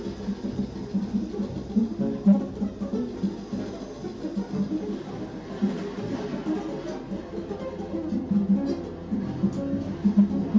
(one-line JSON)
{"title": "Gelegenheiten, rupp et al. am 20.03.2009", "latitude": "52.48", "longitude": "13.44", "altitude": "43", "timezone": "GMT+1"}